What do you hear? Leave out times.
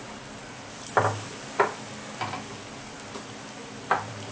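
Besan-battered jackfruit chops deep-frying in hot oil, a steady sizzle.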